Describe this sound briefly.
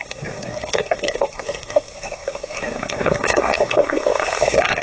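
Underwater sound of a diver at work.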